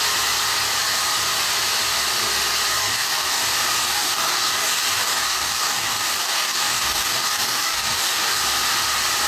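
Bosch GWS 9-125 S angle grinder running steadily at full speed with a high whine, driving a pink grinding stone held in a drill-chuck adapter, while small steel keys are held against the spinning stone to sharpen them.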